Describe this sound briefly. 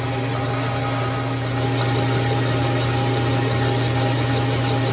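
Small metal lathe running with an end mill turning in its spindle, milling across a metal block held in a Palmgren 250 milling attachment.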